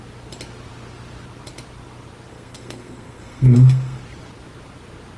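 Computer mouse button clicking about five times, each click a quick double tick, as permission checkboxes are set. About three and a half seconds in comes a short voiced sound from a person, louder than the clicks, over a faint steady low hum.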